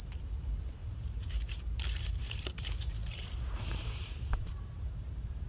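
Light steps and rustles on dry leaf litter, with scattered small clicks and a soft rustle about three and a half seconds in, over a steady high thin whine and a low rumble.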